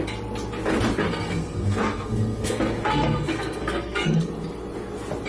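A string of irregular knocks and clatters of household things being handled, like a cupboard door and objects set down, the loudest about two seconds in.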